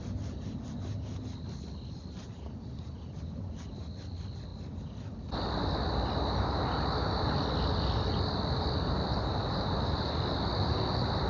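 Insects trilling steadily in one unbroken high note. About five and a half seconds in, the background hiss jumps up abruptly and the trill grows louder. Faint clicks come before that.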